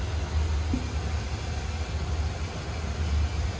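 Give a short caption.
Steady hissing background noise with a constant low hum underneath, typical of a kitchen with a burner or fan running.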